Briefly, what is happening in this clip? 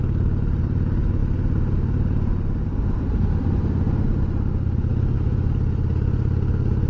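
1988 Harley-Davidson Heritage Softail's 1340 cc Evolution V-twin engine running steadily with the bike under way, heard from on the motorcycle.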